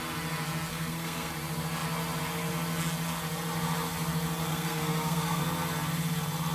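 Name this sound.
quadcopter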